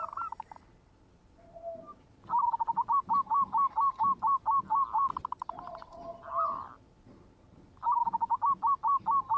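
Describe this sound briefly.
Zebra dove (perkutut) singing.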